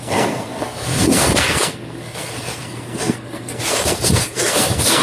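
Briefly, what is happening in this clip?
Hands pressing and rubbing play dough on a hard tabletop.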